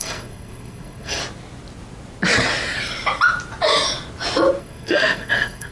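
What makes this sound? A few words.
breathing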